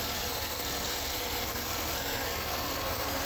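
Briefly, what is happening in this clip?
2012 Land Rover LR4's 5.0-litre V8 idling steadily, heard close up in the engine bay, with the ticking/knocking noise the owner is chasing on one side of the engine.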